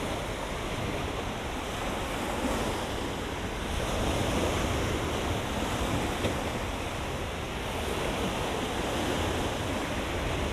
Kukuliškiai, Lithuania, on Dutchmans Cap
Standing on a highest place on Lithuanian seashore: so called The Dutchman's Cap. Just after a heavy rain, so there were rare 10 minutes to be alone on this tourists place. Sennheiser Ambeo headset.
Klaipėdos rajono savivaldybė, Klaipėdos apskritis, Lietuva, 2 July 2021, 14:30